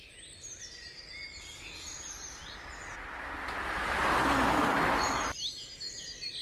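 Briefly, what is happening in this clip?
Birds chirping and tweeting in outdoor ambience.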